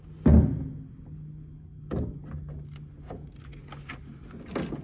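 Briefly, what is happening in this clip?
A heavy 12-volt lead-acid battery being set down and shoved into its slot in a metal battery bay: irregular thuds and knocks.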